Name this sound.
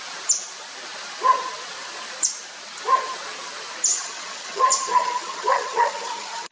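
animal calls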